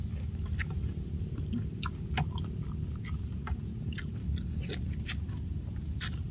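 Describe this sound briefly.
Close-up mouth sounds of a person eating kuy teav noodle soup with chopsticks: chewing and wet smacking, with many short clicks scattered throughout.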